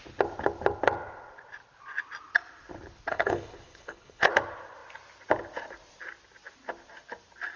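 Metal planter gauge wheel arms and their fittings being handled and fitted onto rubber-tired gauge wheels on a workbench: irregular clunks and knocks, a few at a time, some sharper than others.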